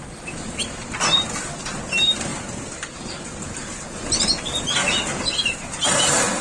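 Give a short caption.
Timbrado Español canary singing.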